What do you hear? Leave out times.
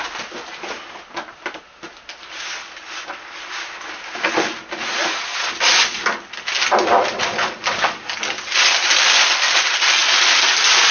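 A cardboard shoebox being opened: a few light knocks and a scrape as the lid comes off.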